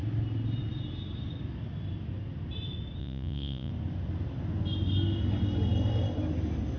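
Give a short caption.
Steady roadside traffic rumble with distant voices, and short high tones now and then.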